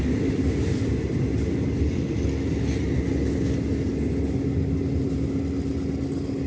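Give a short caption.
Diesel-hauled passenger train pulling out of the station: a heavy low rumble with a steady hum that slowly fades as it moves away.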